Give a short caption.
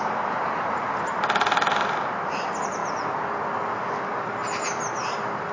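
Great spotted woodpecker drumming on a dead tree snag.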